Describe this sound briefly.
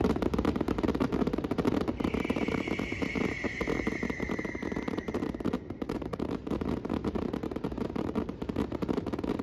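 Fireworks display.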